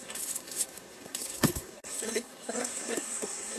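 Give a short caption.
Dry onion skin crackling and rustling as it is picked and peeled off with a small knife, in a run of light irregular clicks.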